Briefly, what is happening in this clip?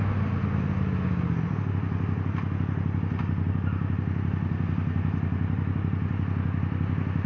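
Yamaha MT-07 parallel-twin engine pulling away and accelerating up through the gears.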